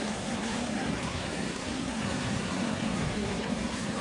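Several garden tractor and riding mower engines running together in a steady mixed hum, with no single engine standing out.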